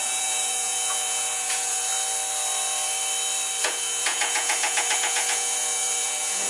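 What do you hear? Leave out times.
Motorized lift table raising a snowblower.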